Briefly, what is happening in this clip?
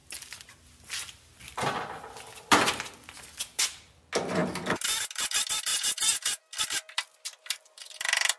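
Irregular scraping and rasping strokes of a hand tool on the rusty steel body of a Porsche 914, in short runs with pauses.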